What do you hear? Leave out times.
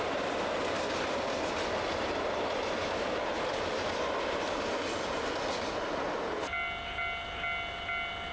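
Diesel-hauled train of hopper wagons crossing a steel girder bridge, its rumble mixed with a river rushing over rapids.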